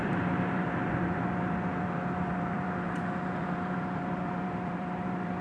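Firefighting helicopter heard at a distance as a steady rushing noise with a constant hum, while it hovers and drops water on a brush fire.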